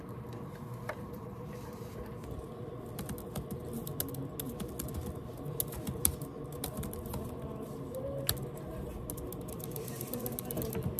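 Typing on a laptop keyboard: a steady run of quick, irregular key clicks over a low, steady room hum.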